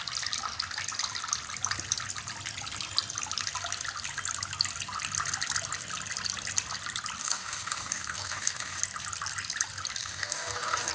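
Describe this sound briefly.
Water trickling and dripping steadily as a small motor pump recirculates it through a tabletop water-cycle model, spattering down as "rain" and running back from a pipe into the pond, with a low hum underneath.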